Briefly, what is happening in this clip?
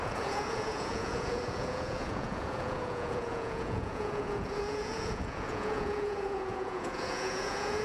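Electric go-kart running at speed.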